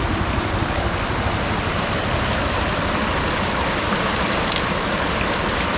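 Shallow river running over rocks, a steady rushing hiss with a low rumble under it, and one brief sharp click about four and a half seconds in.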